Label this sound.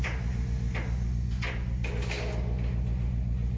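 hammering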